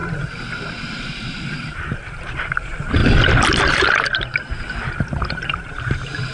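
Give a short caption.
Scuba regulator exhaust underwater.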